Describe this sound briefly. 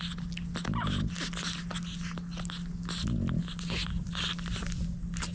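Newborn French bulldog puppies suckling at their mother's teats.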